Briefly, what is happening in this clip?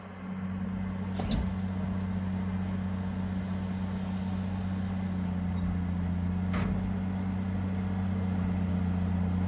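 Heavy earthmoving machine's diesel engine running steadily with a deep, even drone.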